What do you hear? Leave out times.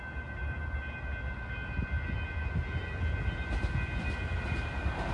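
Sacramento RT light rail train approaching and running through a road crossing.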